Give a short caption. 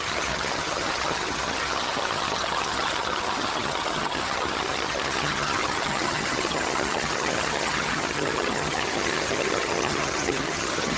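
Shallow river water rushing and splashing over rocks close by, a steady even rush.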